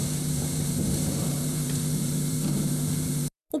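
Steady low hum of a large meeting hall's room tone during a standing silence, with a few faint rustles. It cuts off abruptly near the end, and a man's voice begins.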